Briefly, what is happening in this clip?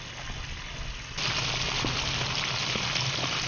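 Whole fish frying in hot oil in a wide steel pan.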